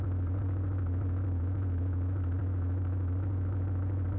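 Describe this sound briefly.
Motorcycle running along, heard through a camera mounted on the bike.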